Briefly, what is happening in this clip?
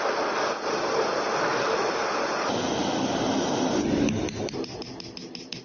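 Gas blowtorch flame hissing steadily on a thin spring-steel rod.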